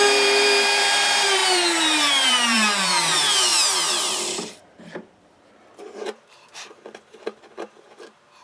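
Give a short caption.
Small trim router running at a steady high whine while re-cutting the saddle slot in an acoustic guitar's rosewood bridge.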